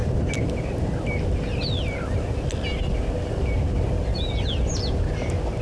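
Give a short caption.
Wild birds calling repeatedly with short chirps and quick falling whistles, over a steady low rumbling noise.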